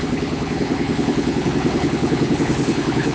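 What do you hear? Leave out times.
Sawmill machinery: an engine runs steadily throughout.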